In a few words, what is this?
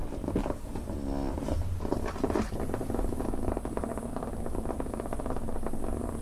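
toy bug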